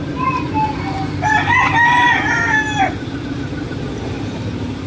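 A bird call: a few short chirps, then one loud drawn-out call of about a second and a half that drops off at its end, over a low steady hum.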